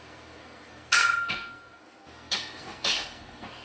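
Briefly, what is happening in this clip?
Steel parts of a folding squat rack clanking and knocking as they are handled, about ten separate metal strikes.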